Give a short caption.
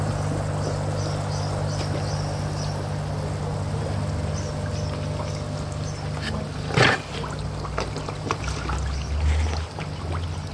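Water trickling and splashing into a garden pond, over a steady low hum.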